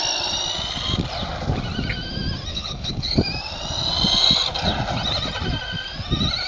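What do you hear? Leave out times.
Nikko radio-controlled toy car's electric motor whining, its pitch rising and falling again and again as the car speeds up and slows down.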